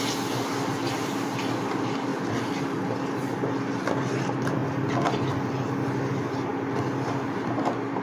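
Steady hum and hiss of an induction cooktop with mango puree and sugar simmering in a non-stick pan, with a few faint taps and scrapes of a wooden spatula. The sound cuts out briefly near the end.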